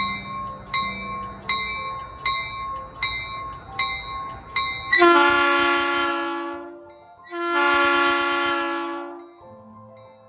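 Metra commuter train's bell ringing at an even beat, about once every three-quarters of a second. About four and a half seconds in, the bell gives way to two long blasts of the train's multi-tone air horn.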